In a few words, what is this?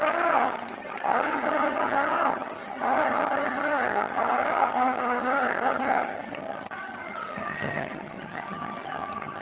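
crowd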